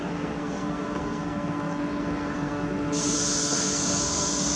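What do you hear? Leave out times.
Diesel railcar SA134 (PESA Link DMU) approaching at low speed, with a steady drone and a constant low hum.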